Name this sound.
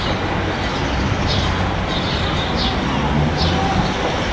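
bird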